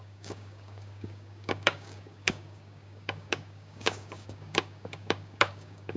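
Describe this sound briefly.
Fingers working a small piece of plasticine against a modelling board, giving faint, irregular light clicks and taps, about twenty of them, over a steady low hum.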